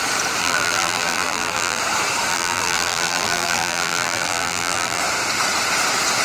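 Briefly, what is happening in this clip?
Steady splashing of water falling from a mushroom fountain into a swimming pool.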